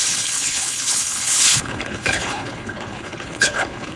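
Noodles sizzling as they are stir-fried with a spatula in a hot carbon steel fry pan; the sizzle stops abruptly about two seconds in. A few light clicks follow in the quieter second half.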